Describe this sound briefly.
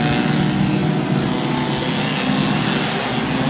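A pack of race cars' engines heard from trackside, several at once, revving up and down as the cars accelerate and shift through the corners.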